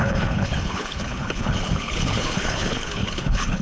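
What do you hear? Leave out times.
Wind buffeting the microphone in uneven gusts: a low, fluttering rumble over a steady hiss.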